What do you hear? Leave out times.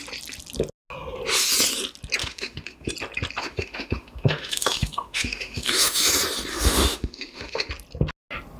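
Close-miked eating sounds: black bean sauce noodles slurped in several long pulls, between wet, sticky chewing.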